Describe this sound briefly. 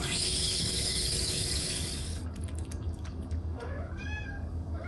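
A few light clicks and knocks.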